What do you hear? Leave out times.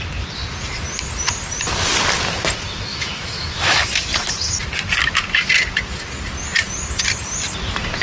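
Takedown bucksaws being assembled by hand: scattered sharp clicks, taps and light metallic clinks as the wooden frame pieces and saw blade are fitted together, with a few quick runs of clicks later on.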